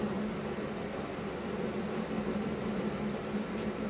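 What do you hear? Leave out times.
Mecca Turn 460x1000 lathe running with its carriage traversing under longitudinal power feed: a steady mechanical hum from the drive and feed train.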